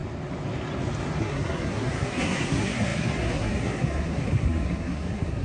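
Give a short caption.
Small waves breaking and washing up a stony beach, with wind buffeting the microphone.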